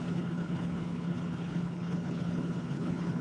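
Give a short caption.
Cabin noise of a Boeing 737-900 heard from a window seat over the wing while descending: a steady rush of air with the hum of its CFM56-7B turbofans.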